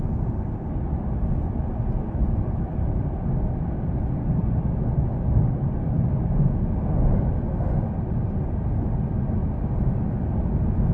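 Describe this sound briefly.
Steady running noise heard inside the carriage of a Marine Liner rapid train at speed: an even, low rumble from the wheels on the track.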